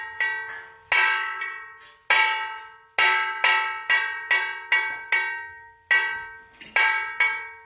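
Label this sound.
steel plate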